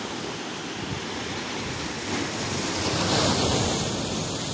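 Sea waves breaking and washing over the rocks of a seawall, a steady surf hiss that swells as a wave crashes, loudest about three and a half seconds in.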